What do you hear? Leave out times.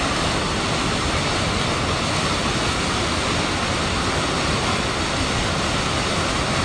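Niagara Falls: the loud, steady rush of the falling water, an even noise with no breaks.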